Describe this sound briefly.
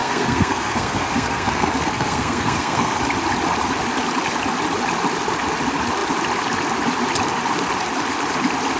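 Shallow rocky stream flowing steadily over stones.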